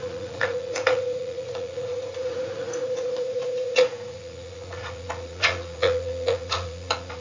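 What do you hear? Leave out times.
Steady, faint mid-pitched sine-wave test tone played through a NAD 3020i amplifier into small speakers, with a hiss on it that should not be there. Light clicks come at irregular moments as cables at the back of the amplifier are handled.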